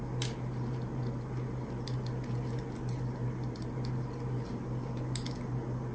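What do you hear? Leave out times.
A few light plastic clicks as a G.I. Joe Snow Serpent action figure and its plastic backpack gear are handled, over a steady low hum.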